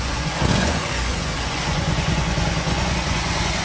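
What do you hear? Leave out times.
Aprilia RST1000 Futura's 998 cc V-twin idling steadily.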